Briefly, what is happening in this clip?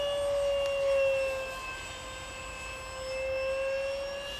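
64 mm electric ducted fan of an RC F-35 model jet in flight.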